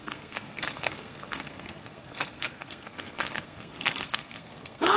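Plastic ice cream wrapper crinkling and crackling in irregular small clicks as it is pulled and twisted to tear it open, with a brief vocal sound about five seconds in.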